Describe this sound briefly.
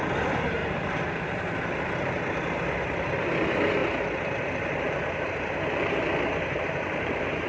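Semi-truck's diesel engine running steadily as the tractor-trailer manoeuvres.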